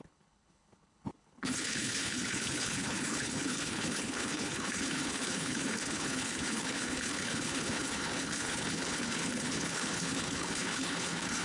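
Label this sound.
food processor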